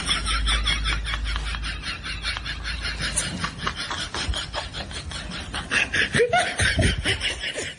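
Fast, high-pitched giggling laughter: a long, rapid string of short pulses that fades out near the end.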